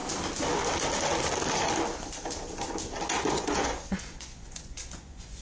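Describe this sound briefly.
Toy dump truck being pushed and rolling across the floor.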